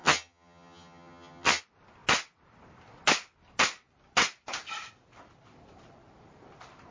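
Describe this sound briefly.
Pneumatic nailer on an air hose firing nails into a wooden window frame.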